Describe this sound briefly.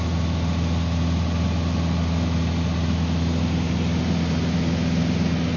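Cessna 150's four-cylinder Continental O-200 engine and propeller droning steadily in cruise, heard from inside the cabin.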